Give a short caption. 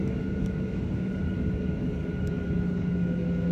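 Cabin noise inside a Boeing 737-800 while taxiing, its CFM56-7B jet engines running near idle. A steady low hum carries a faint high whine and a faint middle tone that drifts slightly up and back down, with no takeoff surge.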